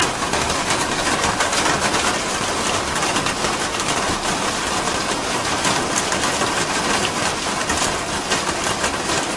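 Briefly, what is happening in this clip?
Steady rain falling on a roof, a dense hiss of many small drop impacts.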